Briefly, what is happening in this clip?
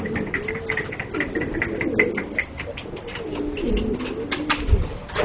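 Domestic pigeons cooing.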